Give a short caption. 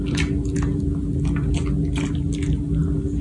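Miniature schnauzer chewing a tough, chewy stick-shaped dog treat: faint, irregular clicks and crunches as its teeth work the treat.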